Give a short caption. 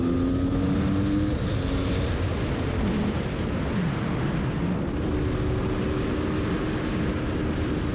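Two-stroke engine of a GasGas EC300 supermoto being ridden hard, its note climbing under acceleration and dropping back several times as the rider shifts and eases off for the bends. Heavy wind noise rushes over the microphone.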